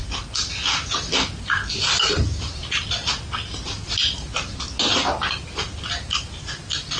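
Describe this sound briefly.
Close-up eating sounds of someone eating rice and curry by hand: irregular wet chewing and mouth smacks, with fingers working the rice on the plate.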